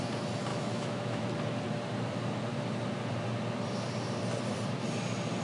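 Steady hum of a running LG microwave oven.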